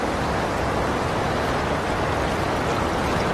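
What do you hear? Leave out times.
Small waves lapping on a pebble shore over a steady hiss of outdoor ambience.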